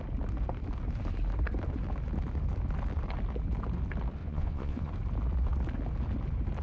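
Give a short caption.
Lava flowing down a volcano slope: a steady deep rumble with many small crackles and pops scattered throughout.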